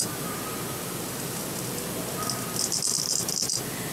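Straight razor scraping through beard stubble: faint, crisp rasping strokes, one just after the start and a quick run of short strokes in the last second and a half.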